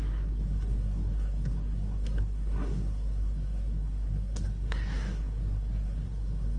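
A few scattered computer keyboard taps and mouse clicks as a short search term is typed, over a steady electrical hum.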